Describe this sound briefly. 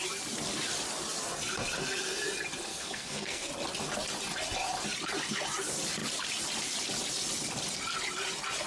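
A few scattered clicks and knocks of kitchen items being handled.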